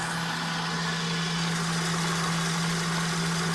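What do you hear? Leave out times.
Red KitchenAid stand mixer whisking cream-cheese filling in its steel bowl.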